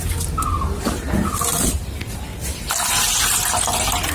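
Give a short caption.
Water splashing and dripping as wet raw mango cubes are scooped out of a steel bowl of water and dropped onto a steel plate.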